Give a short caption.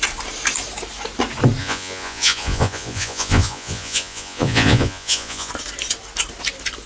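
Close-up mouth sounds of a person eating rice and curry by hand: wet chewing, lip smacks and small clicks.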